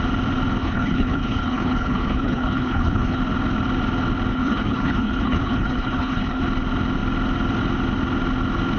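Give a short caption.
Motorcycle engine running at a steady cruise, mixed with wind and tyre-on-road noise.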